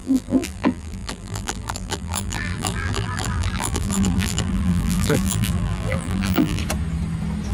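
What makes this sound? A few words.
scooter ignition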